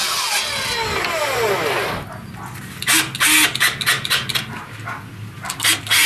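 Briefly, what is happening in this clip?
Table saw blade spinning down after a cut through a pine board.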